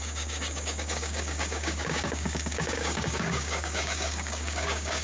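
Eggs fried in slices of bread in a spun-metal camp-oven lid sizzling and crackling in fat over a gas burner, with the metal spatula tongs scraping and knocking against the pan as the toast is turned over, loudest between about two and three and a half seconds in.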